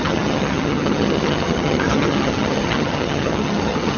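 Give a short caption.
Container freight train hauled by a Korail Hyundai Rotem–Toshiba electric locomotive passing close by. A high tone falls in pitch as the locomotive goes by.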